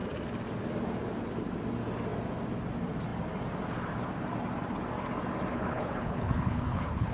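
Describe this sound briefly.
Steady outdoor rumble with a low hum, with faint short high chirps now and then.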